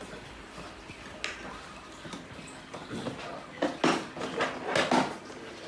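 Plastic feeding tray of a Babyhug baby high chair being fitted onto the seat: a light click, then a quick run of hard plastic knocks and clicks as the tray goes on and locks into place.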